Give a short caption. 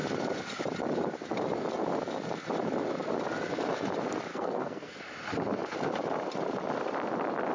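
Diesel engine of a small construction machine running under work.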